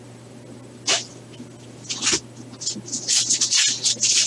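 A foil trading-card pack being torn open and crinkled: a run of short crackly rustles that starts about two seconds in and grows busier toward the end, after a single brushing rustle about a second in.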